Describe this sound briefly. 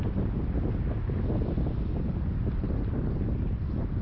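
Wind buffeting the microphone over a steady low rumble from a car with its window open.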